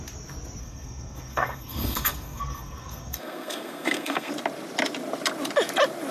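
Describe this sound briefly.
Bench vise being worked to crush a 1-gauge copper cable lug onto battery cable: irregular metal clicks and knocks from the vise and the lug.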